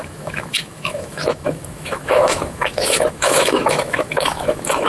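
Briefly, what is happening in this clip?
Close-miked eating of spicy fire noodles: several long hissing slurps of noodles, with wet chewing and lip smacks between them.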